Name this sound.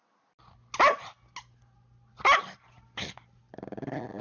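dog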